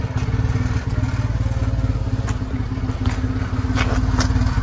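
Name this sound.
truck engine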